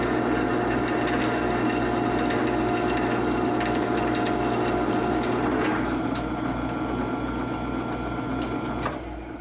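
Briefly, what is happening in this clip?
A metal lathe starts after a few knocks and runs with a steady whine from its gears while a three-quarter-inch drill bit is fed from the tailstock into the spinning aluminium workpiece.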